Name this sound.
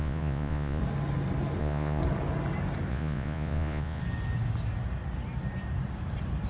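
truck engine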